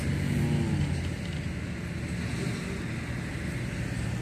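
Steady low rumble of outdoor background noise, with a short rising-and-falling tone about half a second in.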